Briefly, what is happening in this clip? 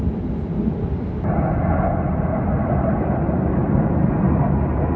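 Aircraft engine noise.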